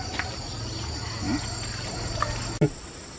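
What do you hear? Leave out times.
A steady, high-pitched chorus of insects chirring, with a few scattered small clicks and knocks.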